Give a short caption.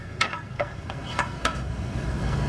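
Two metal spatulas scraping and clanking against a large flat wok as pad thai noodles are stir-fried, with about seven sharp, ringing clanks.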